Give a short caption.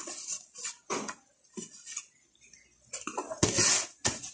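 A man eating close to the microphone.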